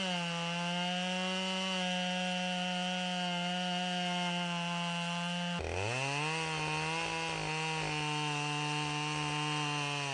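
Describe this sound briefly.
Husqvarna 572XP two-stroke chainsaw with Oregon RD ripping chain running at full throttle, ripping lengthwise through a white pine beam.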